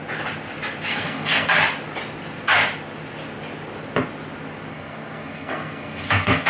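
Hands handling a smartphone: a scattering of faint clicks and light knocks, with a quick run of sharper clicks near the end.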